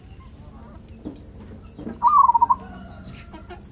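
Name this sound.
zebra dove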